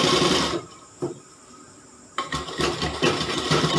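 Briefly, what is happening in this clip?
Sewing machine stitching a seam in stop-start runs.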